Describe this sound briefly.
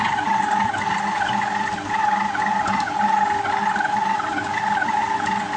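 Planetary stand mixer running with a steady, slightly wavering whine as it kneads a sweet yeast dough that is coming together and strengthening.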